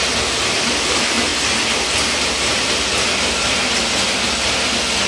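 Hamada RS34 sheet-fed offset printing press running, a steady mechanical whir with a fast low rhythmic clatter.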